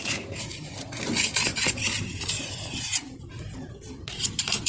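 Metal knife blade scraping and cutting along the edge of a disc of damp clay: a series of short, scratchy strokes, with a lull of about a second after the middle before a few more strokes near the end.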